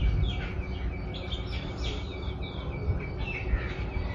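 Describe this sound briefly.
Outdoor ambience: many small birds chirping in short, scattered calls throughout, over a thin steady high tone and a low, uneven rumble.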